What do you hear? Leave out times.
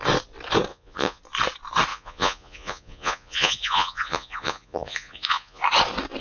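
Close-up biting and chewing of ice cubes: rapid, loud crunching and cracking of ice between the teeth, in runs with short pauses.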